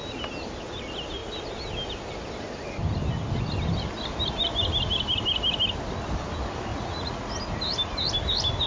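Small birds chirping and singing, with a fast run of repeated notes about halfway through and a few sharp rising calls near the end. A low rumble joins about a third of the way in.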